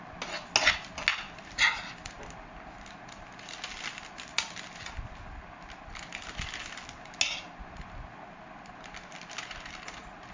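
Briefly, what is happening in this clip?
Irregular clinks and knocks of metal dishes and utensils, a few ringing briefly, with crunching in between.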